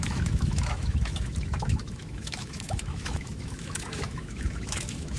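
Water trickling and splashing, with many small irregular clicks and knocks over a low rumble.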